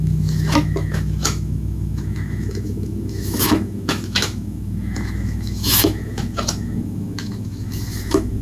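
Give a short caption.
A stack of card postcards being leafed through by hand.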